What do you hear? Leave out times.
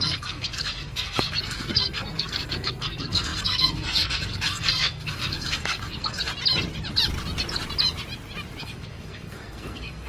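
A flock of small aviary finches, zebra finches among them, chirping and calling constantly in short, high notes.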